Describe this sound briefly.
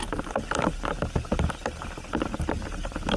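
Water movement picked up by an underwater camera just below the surface: dense, irregular clicks and small knocks over a steady low rumble.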